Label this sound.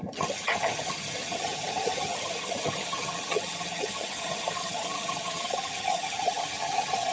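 water tap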